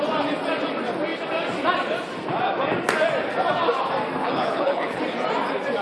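Indistinct chatter of spectators echoing around a large sports hall, with one sharp smack about two and a half seconds in.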